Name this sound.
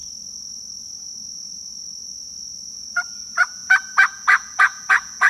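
turkey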